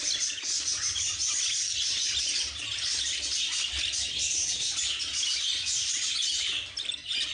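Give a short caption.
A flock of budgerigars chattering and chirping continuously, with wings fluttering as they crowd onto a hand for seed.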